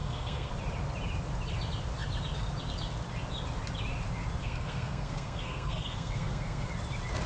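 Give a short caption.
Small songbirds chirping and calling over and over, short bright notes over a steady low outdoor rumble.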